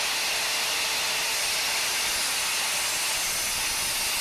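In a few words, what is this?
mitre saw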